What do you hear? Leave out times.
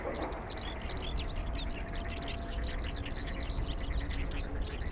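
Busy chorus of small birds: many short, quick chirps overlapping without pause, over a steady low rumble.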